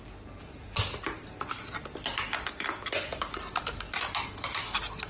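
A metal spoon scraping and clinking inside a stainless-steel mixer-grinder jar as thick coconut chutney is scooped out into a bowl. There is one sharp clink about a second in, then a quick, irregular run of taps and scrapes, and one last clink near the end.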